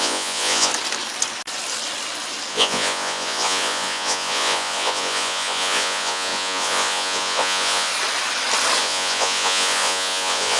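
Hot syrupy chili-paste sauce sizzling in a pan while fried, battered bamboo-shoot pieces are stirred and tossed through it with a wooden spatula, with scattered small clicks and a sharper knock about two and a half seconds in.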